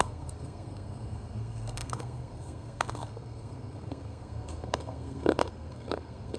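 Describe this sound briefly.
Slate pencil being bitten and chewed: a series of sharp, dry cracks and crunches at uneven intervals.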